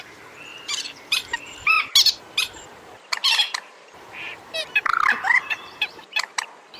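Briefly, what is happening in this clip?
Moorhen calls.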